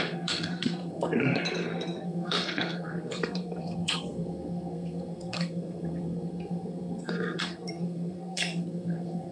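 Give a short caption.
Crab legs being picked apart by hand: scattered clicks and snaps of shell.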